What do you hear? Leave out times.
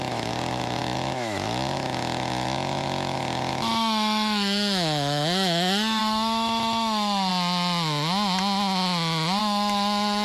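Large gas chainsaw cutting into a redwood trunk.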